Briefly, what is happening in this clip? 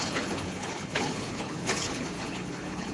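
Auto-rickshaw riding along, heard from inside its open passenger cabin.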